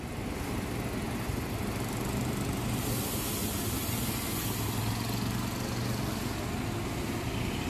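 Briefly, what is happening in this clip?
Diesel engine of a Mercedes-Benz OH 1626 coach running as the bus pulls away.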